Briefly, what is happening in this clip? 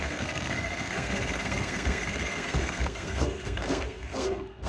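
Handheld electric drum drain auger running as its cable works into a grease-clogged kitchen sink drain line.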